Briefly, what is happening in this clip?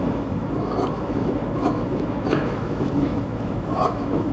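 Tailoring scissors cutting through a doubled layer of lining cloth: a run of soft, irregular snips.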